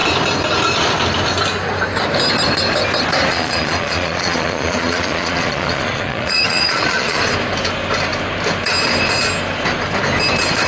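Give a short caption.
SSI SB81 hydraulic breaker's chisel hammering into boulders.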